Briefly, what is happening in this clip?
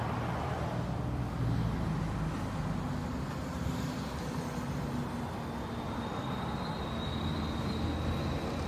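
Road traffic passing on a multi-lane road: cars and jeepneys driving by.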